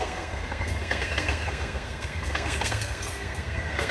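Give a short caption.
Freight train passing at close range.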